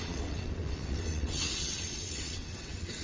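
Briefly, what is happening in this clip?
Freight train cars rolling past close by: a steady rumble of steel wheels on rail with frequent clanks and rattles. Short, thin wheel squeals come and go a few times.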